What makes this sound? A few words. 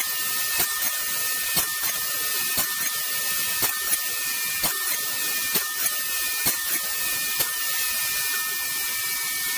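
table saw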